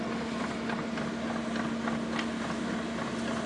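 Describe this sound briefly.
Liebherr crawler excavator's diesel engine running steadily under working load, a constant low hum with hydraulic noise over it as the boom lifts and swings a heavy load.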